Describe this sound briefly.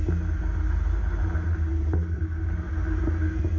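Heavy machinery running steadily while a diving stage is lowered toward the water: a loud, deep rumble with a faint steady hum above it and a few light knocks.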